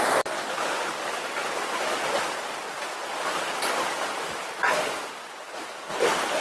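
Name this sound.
stream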